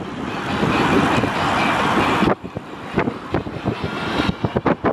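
Wind rushing and buffeting over the microphone of a moving canopy-covered recumbent trike: a steady, loud rush that cuts off sharply a little before halfway, followed by uneven gusty thumps.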